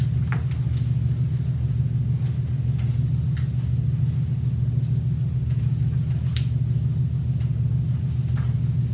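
Steady low room hum, with a few faint short clicks and rustles scattered through it.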